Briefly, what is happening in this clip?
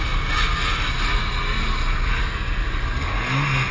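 Snowmobile engines running.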